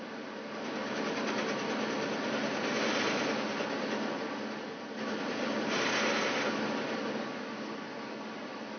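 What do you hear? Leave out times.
Boxford metal lathe running steadily with a humming drive while a carbide-insert tool turns down the outside diameter of a bush. The cut swells louder and hissier in several stretches.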